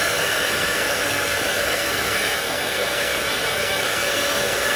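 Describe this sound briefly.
Handheld hair dryer running steadily close to the microphone: an even rush of blown air with a faint steady whine.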